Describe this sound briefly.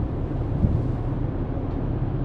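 Steady low engine drone from a large container ship passing close by, with an even hiss of wind and water over it.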